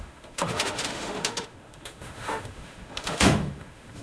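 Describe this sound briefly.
Handling sounds: rustling and a series of knocks and clicks.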